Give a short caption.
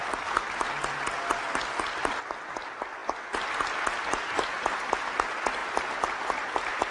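Audience applauding.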